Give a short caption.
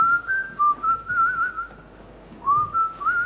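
A person whistling a tune.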